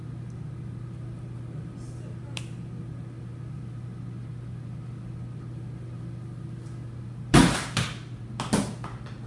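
A thrown American football landing and bouncing: two loud thumps about a second apart near the end, with smaller knocks between them. A steady low hum runs underneath.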